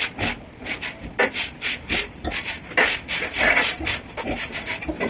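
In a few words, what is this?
broom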